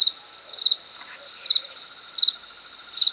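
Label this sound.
cricket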